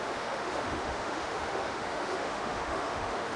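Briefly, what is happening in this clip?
A steady, even rushing of running water.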